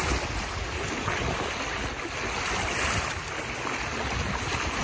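Wind buffeting the microphone with a low uneven rumble, over the rushing wash of choppy sea water along a sailboat's hull.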